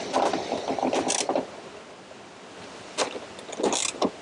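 Clicks and light rattles of a battery link cable and terminal hardware being handled and fitted onto the terminals of a pair of 12-volt lithium batteries being wired in series. The clicks come in a cluster in the first second and a half, then once about three seconds in, and in another short cluster about four seconds in.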